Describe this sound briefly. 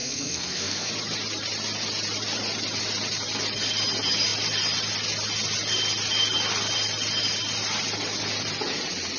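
Toilet paper rewinding machine running up to speed with a rising whine, running steadily with a low hum and a hiss.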